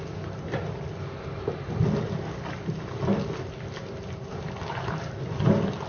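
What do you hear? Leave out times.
Hands squelching and kneading pieces of raw pork and sliced onion in their wet marinade in an enamel pot.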